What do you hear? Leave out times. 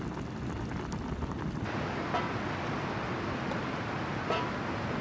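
Wood campfire burning with a steady hiss, broken by a few light clicks and clinks, some with a short metallic ring, as food is served from a metal pot into a bowl.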